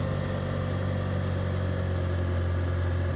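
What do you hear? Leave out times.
BMW F800R parallel-twin motorcycle engine running while riding. Its pitch rises and falls several times as the throttle is opened and closed through the bends.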